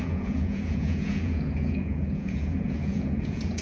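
Steady low hum and rumble of background room noise, even throughout with no distinct events.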